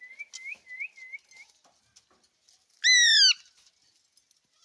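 A quick run of about six short, high chirping whistles. About three seconds in comes one loud half-second squawk from an Alexandrine parakeet, falling slightly in pitch.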